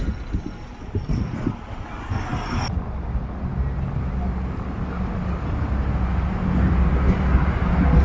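Low engine rumble of a motor vehicle on the street, growing louder toward the end, with faint voices of passers-by.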